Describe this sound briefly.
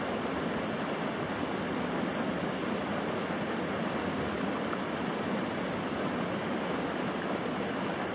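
The Firehole River rushing steadily over shallow riffles: a constant, unchanging sound of running water.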